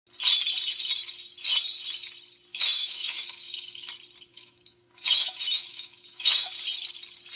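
Bright shimmering chime strikes, six of them in two groups of three, each ringing out for about a second, over a faint steady held note.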